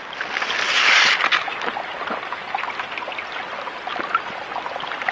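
A small waterfall trickling into a rock pool, with many faint drips and ticks over the steady flow. A louder scuff comes about a second in as the deer moves in close.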